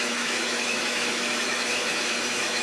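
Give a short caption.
Iroster600 home coffee roaster running: the steady whir of its motor and fan with a constant hum, unchanging throughout.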